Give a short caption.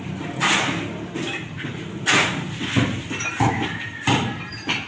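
Mason's trowel scraping and knocking wet mortar at the edge of a ceramic stair tile, about eight short, sharp strokes at irregular spacing.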